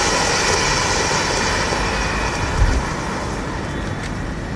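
Blue colour smoke fountain hissing steadily as it vents a dense column of smoke, the rush slowly fading. There is a brief low thump about three seconds in.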